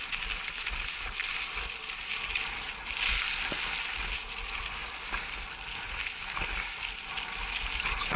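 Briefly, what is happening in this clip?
Mountain bike riding over a dirt and loose-stone trail: a steady crunching rattle of tyres on gravel with a low rumble, broken by a few sharp knocks.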